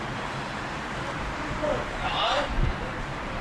Church Ln, Belfast, UK - Church Lane
Recording in front of two bars which are now closed (Bullitt and Bootleggers), quiet movement from a passerby, chatter, bicycles, and a little bit of wind. This is five days after the new Lockdown 2 in Belfast started.
County Antrim, Northern Ireland, United Kingdom, 21 October 2020